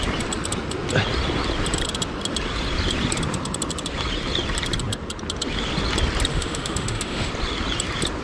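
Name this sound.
fishing reel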